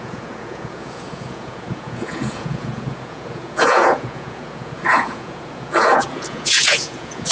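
Mechanical pencil scratching lines on drafting paper along a plastic triangle: a couple of faint scratches, then from about halfway a run of short, louder strokes about a second apart.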